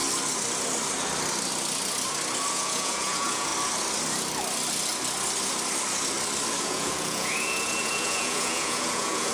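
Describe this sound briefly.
Motorcycle and go-kart engines running flat out as they circle the vertical wooden wall of a wall-of-death drum, their pitch rising and falling with each lap.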